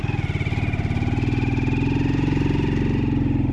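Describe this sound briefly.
Motorcycle engine running on the move, a steady rumble with a higher whine whose pitch dips and climbs again several times.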